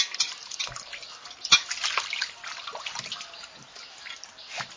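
Water splashing and dripping as fish are washed by hand in a steel bowl, in uneven splashes and clicks, with one sharp knock about one and a half seconds in.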